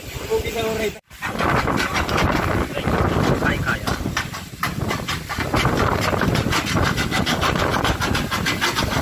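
Aviation tin snips cutting through pre-painted metal tile roofing sheet, a quick run of many metal snips in a row that starts about one and a half seconds in.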